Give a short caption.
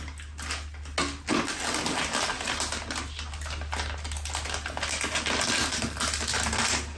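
Eating sounds: irregular smacking and clicking of chewing, with fingers peeling and handling sweet potatoes, over a steady low hum.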